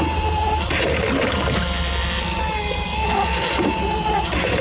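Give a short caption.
Experimental 3D-printed SparkVent2 emergency ventilator running: its 12 V geared DC motor whines steadily while the printed cams pinch the silicone tubes.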